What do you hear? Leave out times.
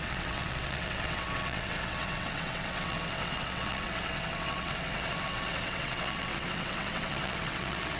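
Travel hoist's engine running steadily as it lifts and carries a sailing yacht in slings.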